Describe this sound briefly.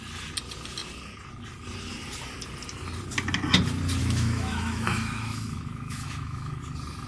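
Light metal clicks and taps as the greasy parts of a car's steering tie rod are handled.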